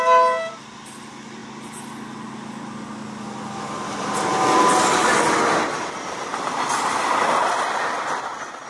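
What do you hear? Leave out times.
A steady rushing noise cuts off suddenly.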